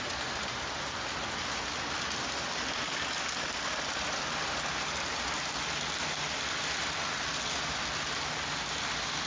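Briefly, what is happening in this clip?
O gauge model trains running on three-rail track: a steady rolling hiss and rumble of wheels and motors over a faint low hum.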